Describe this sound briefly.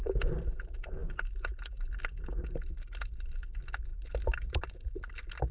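Underwater sound picked up by an action camera: a constant muffled rumble of moving water with gurgling and many scattered clicks and scrapes.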